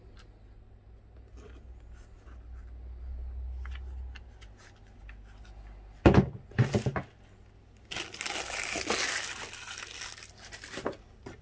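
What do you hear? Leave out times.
Packaging being handled and torn open.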